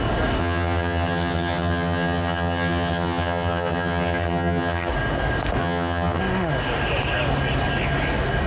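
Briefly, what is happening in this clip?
Idling EMD diesel-electric freight locomotives holding a steady low drone.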